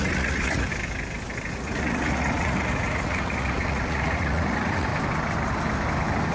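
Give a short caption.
Toyota Townace's 2-litre diesel engine idling steadily, with a few sharp clicks over it.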